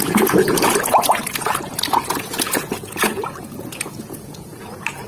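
Water splashing and sloshing in a tub of soapy water as a hand dunks and scrubs a toy gorilla head in it. The splashing is busiest in the first couple of seconds and dies down after about three seconds.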